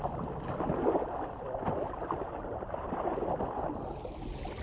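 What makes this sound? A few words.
water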